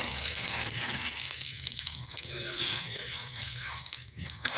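Oil sizzling and crackling under an aloo paratha frying on an iron tawa, with a few sharp clicks of a metal spatula on the pan as the paratha is lifted to be turned.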